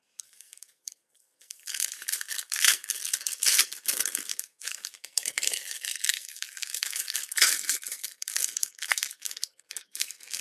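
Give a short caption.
Foil wrappers of Topps Chrome trading card packs being torn open and crinkled one after another.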